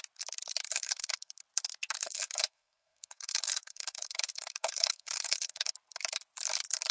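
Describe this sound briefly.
Computer keyboard being typed on in a fast, continuous clatter of key clicks, broken by brief pauses.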